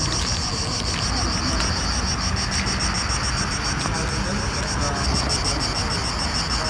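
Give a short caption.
Insects chirring in a steady, high, fast-pulsing trill, with a low rumble of wind underneath.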